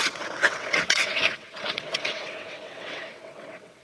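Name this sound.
ice skates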